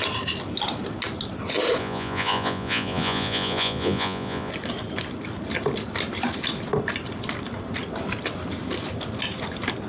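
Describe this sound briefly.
Close-miked eating: chewing tteokbokki rice cakes, with many small wet mouth clicks and chopstick taps.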